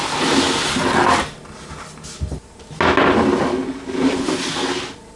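Metal baking tray scraping as it slides across a wooden surface, with a knock near the end of the first slide. About three seconds in comes a sharp metallic clank, the loudest sound, followed by more sliding.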